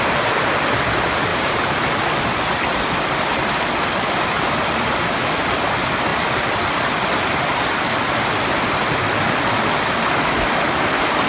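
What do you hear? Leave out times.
Steady rush of running water, an even hiss with no breaks or distinct events.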